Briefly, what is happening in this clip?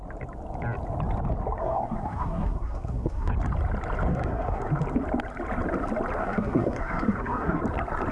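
Muffled underwater noise picked up by a submerged camera: a steady low rumble with swishing and gurgling of water moving past the camera, dipping briefly a few times.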